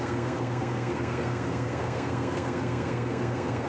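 Engine of the Queen Emeraldas water bus running steadily, heard from inside the boat as an even low hum.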